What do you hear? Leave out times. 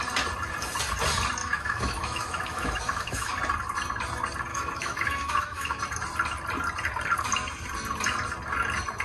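A thin stream of hot water poured from a gooseneck kettle onto tea leaves in a dripper, trickling and dripping through into a glass server below.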